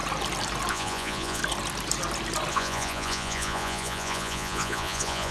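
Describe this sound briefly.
Small tabletop water wheel fountain running: a thin stream of water pouring from its flume onto the plastic wheel and trickling into the basin, steady, with small scattered splashes.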